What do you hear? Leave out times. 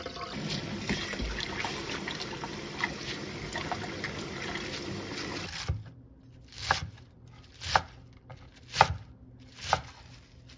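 Tap water running into a stainless steel bowl as Korean mint leaves are swished and rinsed in it, stopping and starting a few times.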